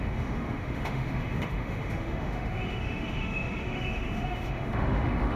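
Steady city street noise with the low rumble of road traffic.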